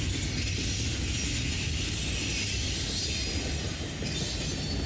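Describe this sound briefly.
Double-stack container well cars of a freight train rolling past on a curve: a steady rumble of wheels on rail, with high-pitched wheel squeal coming and going.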